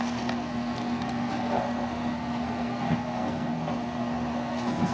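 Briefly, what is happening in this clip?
Outdoor air-conditioner condenser running: a steady, loud hum with constant fan air noise. Scattered short rustles and taps from foam pipe insulation being handled and fitted around the refrigerant line.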